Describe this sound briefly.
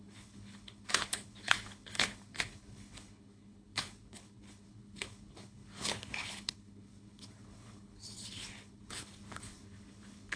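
Planner pages being handled and pressed onto the plastic discs of a discbound planner: rustling pages and a scatter of sharp clicks.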